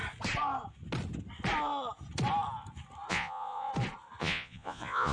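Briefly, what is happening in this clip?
Voices shouting and crying out in high, swooping calls, mixed with a rapid series of sharp smacks or blows.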